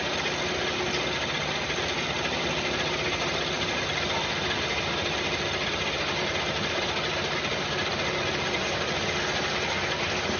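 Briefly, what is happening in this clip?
Metal lathe running steadily with a thin high whine, spinning a cast brake cylinder body clamped to its faceplate.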